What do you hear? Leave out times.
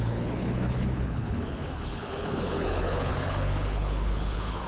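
Urban street traffic.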